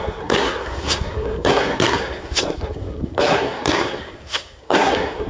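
Fireworks exploding: about nine sharp bangs at uneven intervals, each trailing off in a ringing echo, with a loud one near the end.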